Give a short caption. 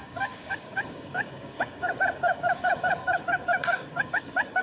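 Barred buttonquail calling.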